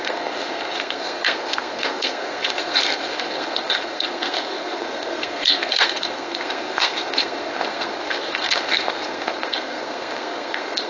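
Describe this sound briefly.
A sheet of TANT origami paper being folded and creased by hand, giving scattered faint crinkles and sharp paper snaps.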